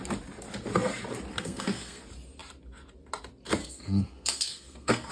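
Packaging of a boxed RC car being torn and opened by hand: irregular crackling, rustling and ripping, with a short low thump about three and a half seconds in.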